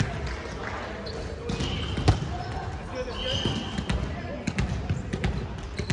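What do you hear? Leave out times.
Indoor volleyball rally on a hardwood gym court: repeated sharp slaps of the ball being hit and bouncing, sneakers squeaking briefly on the floor a few times, and players' voices calling indistinctly, all echoing in the large hall.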